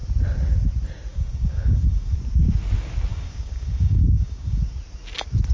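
Strong wind buffeting the phone's microphone in uneven gusts, a low rumble that swells and drops, with a single sharp click near the end.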